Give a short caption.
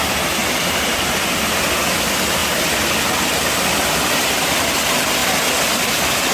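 Small mountain waterfall pouring over rocks into a shallow stream pool.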